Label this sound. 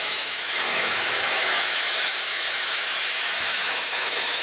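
cutting torch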